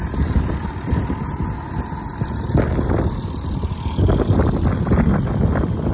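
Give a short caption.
Massey Ferguson 399 tractor's six-cylinder Perkins diesel engine running steadily.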